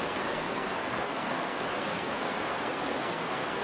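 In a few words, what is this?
waterfall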